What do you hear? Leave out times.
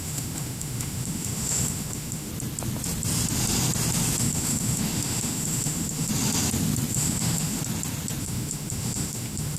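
Antique verge fusee pocket watch running: its verge escapement gives a faint, fast, even ticking.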